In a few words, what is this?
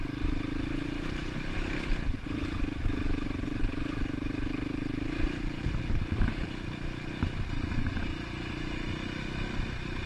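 dirt bike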